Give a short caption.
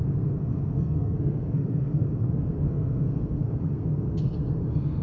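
Steady low rumble of an airliner cabin in flight, the engine and airflow noise running unbroken.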